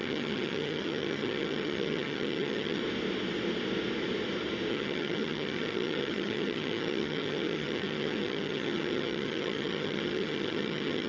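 Steady, even machine hum with no rises, breaks or clicks.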